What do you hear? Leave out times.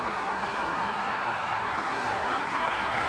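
Steady motorway traffic: tyre roar and engines of lorries and cars passing below.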